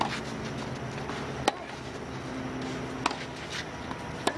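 Tennis rackets striking the ball in a doubles rally, four sharp hits about every second and a half, the one near the middle the loudest.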